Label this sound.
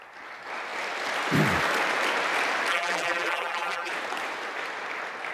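applause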